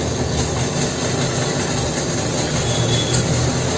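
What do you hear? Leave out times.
Steady low rushing hiss of a covered steel idli steamer on the stove, its water boiling as the batter steams.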